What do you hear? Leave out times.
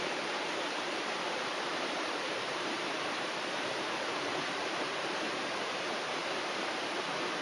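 Steady rush of water falling from a concrete dam, an even, unbroken noise.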